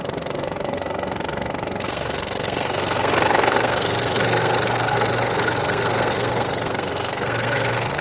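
Electric scroll saw running while its fine blade strokes rapidly up and down, cutting through a wooden board along a puzzle pattern: a fast, even mechanical chatter over a steady low motor hum.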